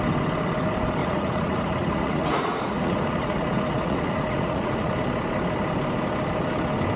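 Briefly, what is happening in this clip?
Stopped street traffic with a large dump truck idling alongside, its engine running steadily.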